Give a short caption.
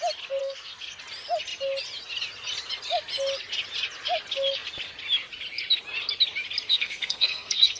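A dense chorus of small songbirds chirping and twittering without pause.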